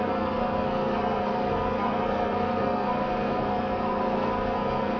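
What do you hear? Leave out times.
An engine running steadily at constant speed, a fixed droning hum that neither rises nor falls.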